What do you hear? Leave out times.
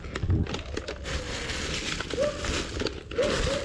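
Plastic bags rustling and crinkling as they are handled right at the microphone.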